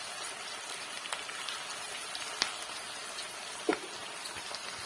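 Sliced onions, dried red chillies and bay leaf frying in hot oil in a wok: a steady sizzling hiss full of tiny crackles, with two sharper clicks in the middle.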